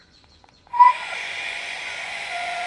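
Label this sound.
air pump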